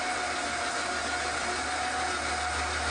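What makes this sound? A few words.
power feed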